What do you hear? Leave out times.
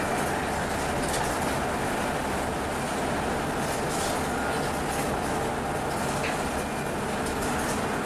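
Inside a Volvo B7TL double-decker bus under way: the rear-mounted six-cylinder diesel runs under a continuous roar of road noise and body rattle.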